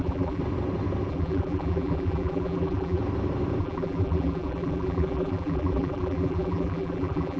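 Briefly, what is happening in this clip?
Caterpillar C13 ACERT diesel engine of a 2009 NABI 416.15 transit bus, heard from on board, running at one steady pitch that does not rise or fall.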